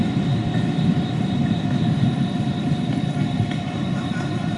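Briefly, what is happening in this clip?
Steady mechanical hum over a low rumble, with several faint steady tones and a couple of faint clicks.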